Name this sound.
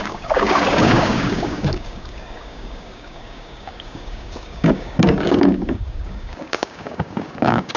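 canoe paddle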